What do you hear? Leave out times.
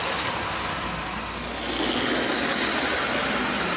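Marx 333 die-cast 4-6-2 Pacific toy steam locomotive running on three-rail track with its passenger cars. The motor runs and the wheels clatter steadily on the rails, swelling and fading as the train comes close and moves away.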